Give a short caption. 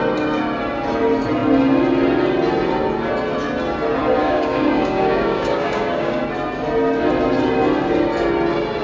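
Change ringing on York Minster's heavy ring of twelve church bells, cast in 1925, with a tenor of about 59 cwt, heard from the ringing chamber beneath them. A continuous stream of overlapping deep, boomy bell strikes.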